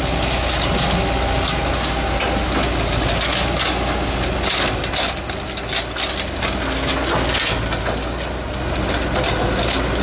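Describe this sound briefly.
Sumitomo hydraulic excavator's diesel engine running steadily as the bucket digs into dry field soil. Irregular sharp knocks and clanks come from the bucket and arm working.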